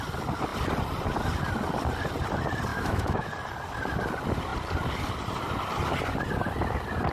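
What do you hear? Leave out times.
A motor vehicle on the move: steady engine and road noise with wind on the microphone, and a high whine that drifts slightly up and down.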